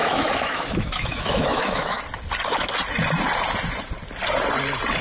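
Icy water sloshing and splashing in a channel cut through the ice of a frozen ditch, as long poles stir the slush and broken ice chunks.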